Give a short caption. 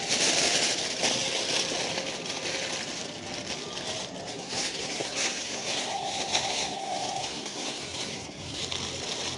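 Aluminium foil crinkling and crackling continuously as it is folded, scrunched and pressed tight by hand into a wrap.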